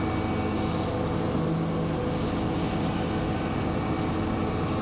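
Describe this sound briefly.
Circular sawmill running steadily, its power unit and spinning blade making a constant low drone.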